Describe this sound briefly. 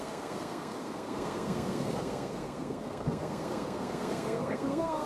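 Ocean waves surging up the beach against a seawall, with wind buffeting the microphone.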